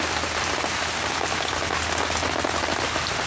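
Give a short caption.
Steady rain falling on a tent, with many individual drops ticking.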